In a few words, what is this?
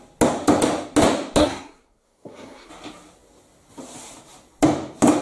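hammer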